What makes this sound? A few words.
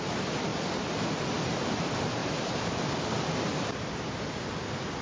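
waterfall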